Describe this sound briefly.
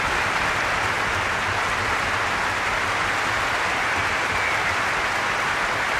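Concert audience applauding.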